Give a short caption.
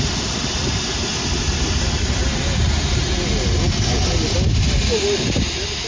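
Standing steam locomotives NSWGR 3526 and 3265 hissing steam steadily at rest.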